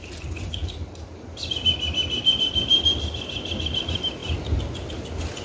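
A bird giving one steady, high trilled call for about three seconds, starting a little under two seconds in.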